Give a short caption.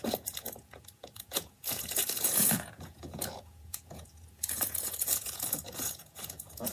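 Cardboard door of an advent calendar being picked at and torn open along its perforations.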